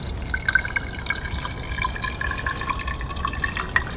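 Boric acid and methyl alcohol flux solution trickling from a plastic bottle into a metal booster tank: faint pouring with a thin, steady ringing note.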